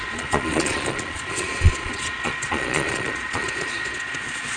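Small scissors cutting through open-cell air filter foam: faint, irregular snips and clicks of the blades, about two a second, over a faint steady high whine.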